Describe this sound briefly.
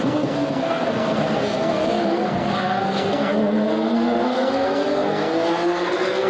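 Porsche 911 GT3 racing cars' flat-six engines running hard at racing speed, the engine note sliding down and back up several times as the cars shift and take the corners.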